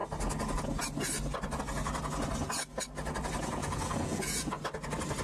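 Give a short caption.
Chef's knife chopping garlic cloves on a wooden cutting board.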